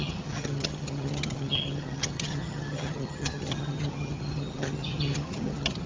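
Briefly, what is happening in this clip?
A bar of soap being shaved by hand into fine flakes: faint, irregular scratching with small clicks, over a steady low hum.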